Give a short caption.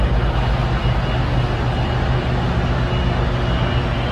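Steady low rumble and hum of building machinery in a large factory hall.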